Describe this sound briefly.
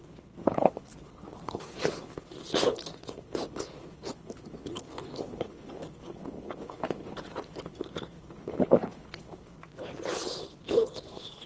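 Close-miked biting and chewing of soft bread with a melted cheese filling: wet mouth smacks and small crunches.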